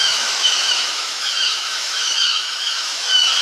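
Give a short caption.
A colony of seabirds calling.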